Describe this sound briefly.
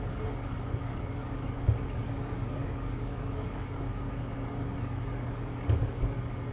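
Steady low hum from an electric wall oven running while baking, with a few scattered soft clicks.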